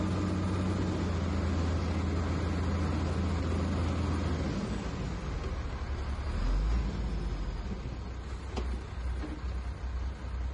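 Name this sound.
diesel engine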